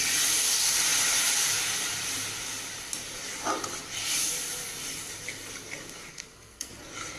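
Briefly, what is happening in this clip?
Water poured into a hot metal kadai of fried curry masala sizzles and hisses while a metal spatula stirs it in, the masala having been fried until its oil separated.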